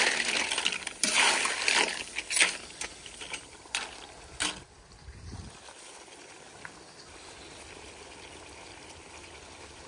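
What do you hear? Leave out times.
Clams and scallops sizzling in hot olive oil in a large steel disc pan, with loud hissing bursts of steam as white wine is poured in.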